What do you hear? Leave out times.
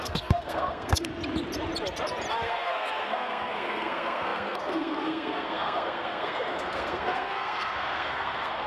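Basketball game in a full arena: steady crowd noise and voices, with a ball being dribbled on the hardwood court.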